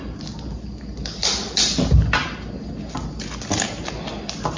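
Plastic candy wrappers crinkling as they are unwrapped by hand, with a few sharp crackles, the loudest about one and a half to two seconds in.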